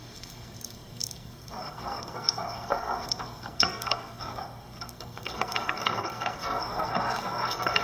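Porcelain pestle scraping and grinding around a porcelain mortar, mixing powders into a wet paste. Faint at first, with a few sharp clinks of pestle against bowl, then steadier, louder scraping from about halfway.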